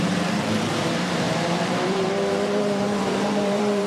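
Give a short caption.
Derby cars' engines racing around a dirt oval track, their pitch rising and falling as the drivers work the throttle.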